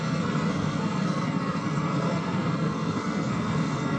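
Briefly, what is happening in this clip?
Gas brazing torch burning with a steady hiss while a copper condenser pipe is brazed onto a deep-freezer compressor.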